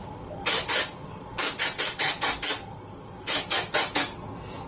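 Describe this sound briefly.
Colab dry shampoo aerosol can sprayed onto the hair roots in short hissing bursts, about sixteen in all, coming singly and in quick runs of up to six.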